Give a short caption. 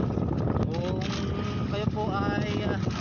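Steady low rumble of a bamboo-outrigger fishing boat under way at sea, with wind buffeting the microphone.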